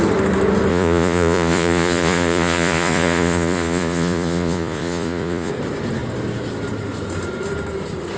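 Cabin noise inside a Neoplan AN460 articulated bus under way: engine and road noise with a steady whine at first and a louder surge two or two and a half seconds in, then growing gradually quieter.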